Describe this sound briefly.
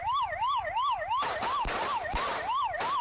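Police siren in a fast yelp, steadily warbling up and down over wind and road rush from a moving police motorcycle.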